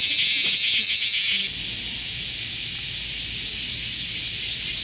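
Cicadas buzzing: a loud, dense, high-pitched drone. It drops in level a little under two seconds in and swells back near the end.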